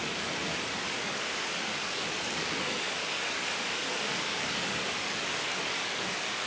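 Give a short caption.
Steady, even hiss of heavy rain falling during a rainstorm.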